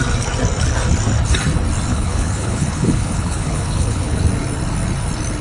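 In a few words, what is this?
bicycle ride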